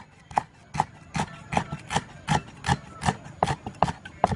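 Cleaver chopping green leaves on a thick round wooden chopping board: steady, evenly spaced knocks, about two or three a second.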